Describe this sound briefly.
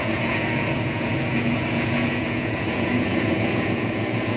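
CC201 diesel-electric locomotive's GE 7FDL-8 V8 diesel running under power, heard from the coach coupled right behind it, with the wheels clattering over the rails.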